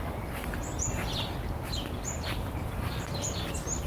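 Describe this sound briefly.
Small birds chirping outdoors: many short, high chirps scattered throughout, over a faint low rumble.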